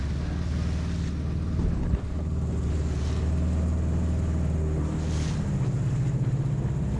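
Motorboat engine running steadily under way, with water and wind rushing past. The engine note steps up in pitch about five and a half seconds in.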